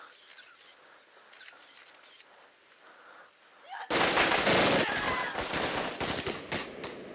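A sudden volley of rapid automatic gunfire starts about halfway through, runs for nearly three seconds and then dies away.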